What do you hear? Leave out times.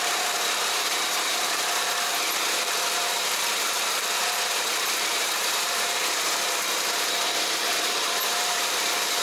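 Engine of a riding high-clearance crop sprayer running steadily as the machine drives through the crop, heard close up from the operator's seat.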